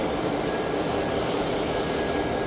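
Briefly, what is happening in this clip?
Steam locomotive letting off steam: a steady, loud rushing roar.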